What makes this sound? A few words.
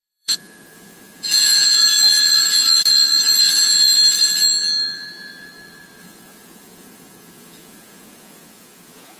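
altar bell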